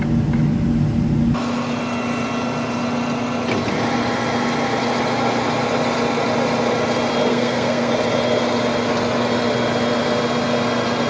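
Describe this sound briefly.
Precision Matthews metal lathe running steadily with a constant hum while single-point cutting a left-hand Acme thread on a lead screw under flood coolant, taking light finishing passes.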